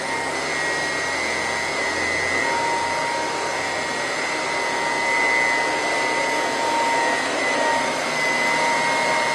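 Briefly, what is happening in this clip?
Early-1940s Royal Model 131 upright vacuum cleaner: a short knock.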